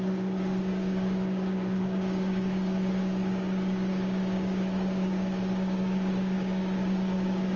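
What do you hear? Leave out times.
Steady mechanical hum of puffed-rice processing machinery, one constant low pitch over a noisy background.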